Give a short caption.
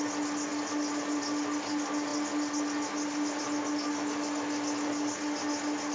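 Motor-driven heater collar making machine running steadily: a constant mid-pitched hum with a dense, fast, even rattling hiss over it.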